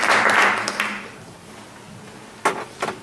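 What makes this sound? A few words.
applause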